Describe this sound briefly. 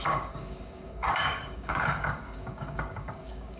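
Glass mixing bowl knocked and clinking a few times, with a brief glassy ring, as raw pork chops are lifted and turned in it by hand while being salted.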